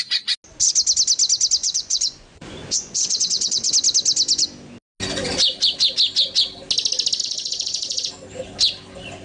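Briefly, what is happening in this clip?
Songbird calls in harsh, rapid-fire 'tembakan kasar' phrases: fast chattering trills and repeated shrill notes in loud bursts that break off sharply, with a few brief silent gaps between them.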